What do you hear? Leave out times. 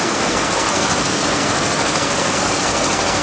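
A hall of Picanol weaving looms running at full production: a loud, steady, dense hiss and clatter.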